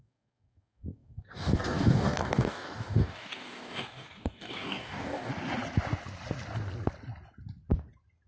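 An Asian elephant churning the water of a muddy pond with its body and trunk. There are about six seconds of sloshing and splashing with many sharp splashes through it, and one loud single splash near the end.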